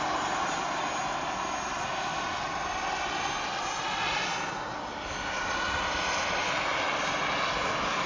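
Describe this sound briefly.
Large-scale RC Bell JetRanger turbine helicopters flying overhead, their turbines whining with a pitch that drifts up and down as they move.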